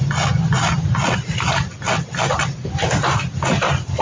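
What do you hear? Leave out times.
Pencil-like sketching strokes scratching across black paper.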